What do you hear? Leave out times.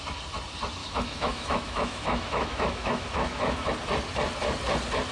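Steam locomotive pulling a train.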